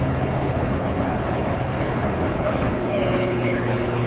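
Steady indoor background ambience: a constant low hum under an even wash of noise, with a faint wavering high call about three seconds in.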